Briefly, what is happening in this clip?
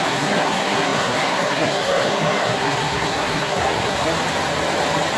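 Model trains running on a layout.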